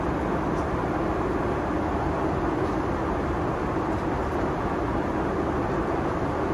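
Steady cabin noise of a Boeing 777-300ER in cruise: a constant low rush of engines and airflow, even in level throughout.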